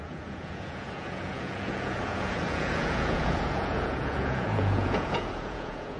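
A rushing noise, like wind or passing traffic, swells slowly, peaks about four and a half seconds in, and cuts off abruptly near the end, followed by one short click.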